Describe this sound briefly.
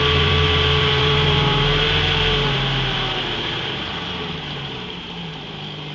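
Johnson 7.5 hp two-stroke outboard motor running with its lower unit in a test tank.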